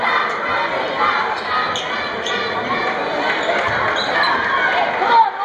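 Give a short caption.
Basketball bouncing on a gym's hardwood floor during play, under a steady mix of many voices shouting and talking from players and spectators.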